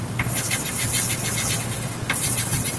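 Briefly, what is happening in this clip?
Pencil drawing small dots on paper taped to a wall: faint scratching in short spells, one dot after another, over a low steady hum.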